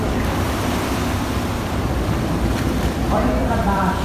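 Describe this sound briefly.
A boat's steady low rumble mixed with wind on the microphone and water washing along the hull.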